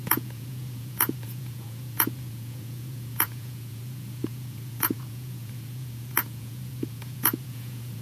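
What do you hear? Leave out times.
Computer mouse clicking.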